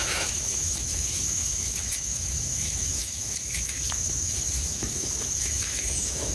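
A steady high-pitched insect buzz, with a burst of scraping at the start and scattered small clicks and scratches of a stick and hands digging in dry, dusty soil.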